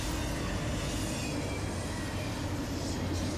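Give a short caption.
Norfolk Southern intermodal freight train's double-stack container cars and trailer flatcars rolling past, a steady heavy rumble of steel wheels on rail with brief high wheel squeals now and then.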